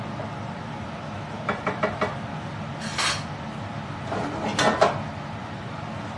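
Stainless steel sauté pan of pasta being shaken and tossed on a gas stove grate: a few quick clinks about two seconds in, a brief scrape, then louder clattering of the pan, loudest about five seconds in.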